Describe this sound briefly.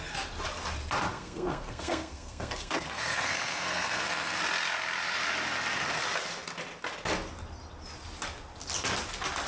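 Cordless reciprocating saw cutting through an old French door frame in two runs.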